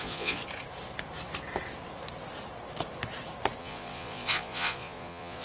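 Scattered light clicks and taps as card stock is handled and laid down on a craft mat.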